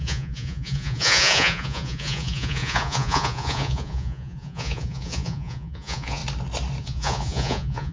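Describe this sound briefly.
Clear plastic sleeve crinkling as it is peeled and slid off a paper calendar poster, in irregular bursts.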